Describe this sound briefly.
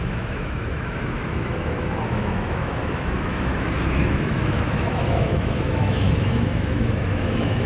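City street traffic: cars and other motor vehicles running past in a steady low rumble.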